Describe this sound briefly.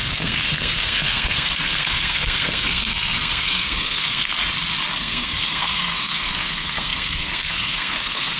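White-winged doves frying in hot oil: a steady sizzle with occasional small pops and crackles.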